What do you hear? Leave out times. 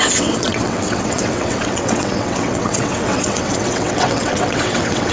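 Stray dogs eating wet rice and chicken broth from a bowl: irregular wet lapping and smacking.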